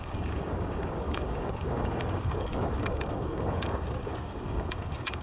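Mountain bike rolling fast down a dirt singletrack: tyres on dirt and loose gravel and wind rumbling on the microphone, with scattered sharp clicks and rattles from the bike, the sharpest a little past four and a half seconds in.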